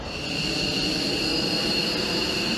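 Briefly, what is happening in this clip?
F-15 fighter jet's engines running at low power: a steady low rumble.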